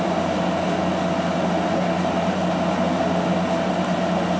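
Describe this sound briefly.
Frigidaire 8,000 BTU window air conditioner running: a steady fan whir with a constant hum while it blows cold air.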